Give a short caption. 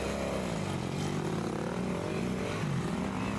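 Off-road motorcycle engines revving up and down, their pitch rising and falling as trail bikes work over a rough dirt track.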